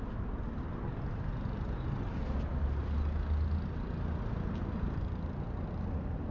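Street traffic, with a motor vehicle passing close by: its low engine rumble swells about two and a half seconds in, then eases back into the steady traffic noise.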